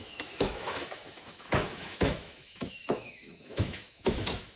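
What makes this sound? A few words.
knocking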